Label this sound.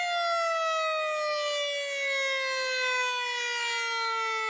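siren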